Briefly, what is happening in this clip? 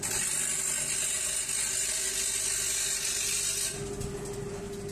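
Hand-held wood-turning chisel cutting a long hardwood spindle on a running wood lathe: a steady hissing cut over the lathe's hum.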